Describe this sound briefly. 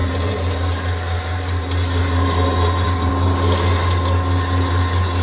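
Electric maize pulverizer with a built-in suction blower running under load, grinding corn kernels drawn up its suction pipe. It makes a steady low motor hum under an even rushing hiss of air and grain.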